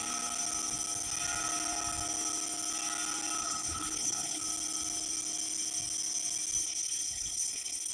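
Altar bells ringing on without a break, a faint, high metallic ringing that marks the elevation of the host at the consecration.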